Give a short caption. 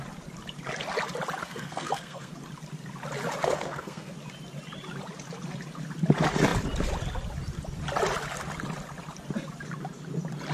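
Footsteps wading through a shallow forest stream.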